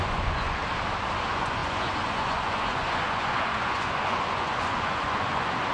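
Steady traffic noise from the highway, an even wash of tyre and engine sound with no single event standing out.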